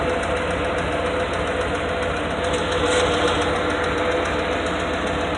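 Ford F-150 pickup's engine idling with a fast, even ticking, which the owner takes for a lifter tick along with low oil pressure. The engine is misfiring: three of its spark plug boots have come off.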